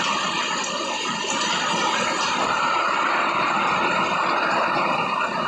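Heavy rain falling steadily on grass and bushes, an even hiss that grows slightly louder about halfway through.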